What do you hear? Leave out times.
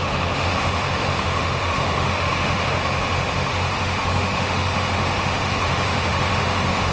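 John Deere 3020 tractor's four-cylinder engine running steadily at low speed while the tractor is driven slowly.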